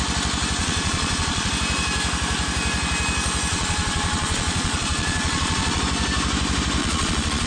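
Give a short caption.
Band sawmill running steadily, its drive motor pulsing evenly under a continuous high hiss as the blade rips albasia timber into rafter boards.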